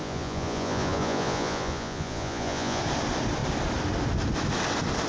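Black Sea surf breaking and washing up the beach in a continuous wash that swells louder near the end, with wind buffeting the microphone.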